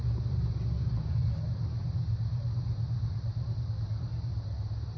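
Low, steady rumble of wind buffeting the microphone, wavering in strength.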